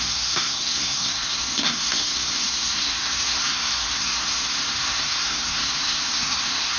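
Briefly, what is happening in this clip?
Sliced garlic, onions and chili frying in a dark sauce in a wok with a steady sizzle.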